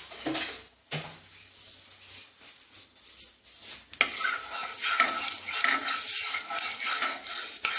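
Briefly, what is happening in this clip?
A wooden spatula knocks and scrapes in a non-stick kadai of heating cooking oil.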